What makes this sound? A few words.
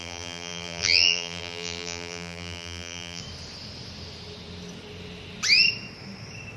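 canary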